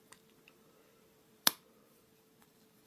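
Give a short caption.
Small plastic clicks and taps of Play-Doh toys being handled.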